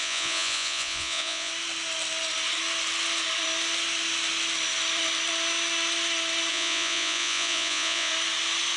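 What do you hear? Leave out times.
Silver Crest stainless-steel dry masala grinder running at full speed with a steady high whine, grinding a glass bottle to powder.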